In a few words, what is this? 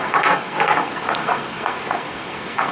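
ball track toy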